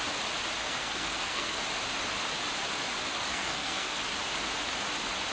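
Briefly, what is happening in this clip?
Steady outdoor ambience: an even rushing hiss that does not change.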